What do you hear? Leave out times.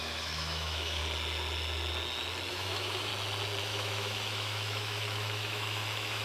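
Makita rotary polisher running a compounding pad over car paint for paint-correction compounding: a steady motor hum whose pitch steps up late on.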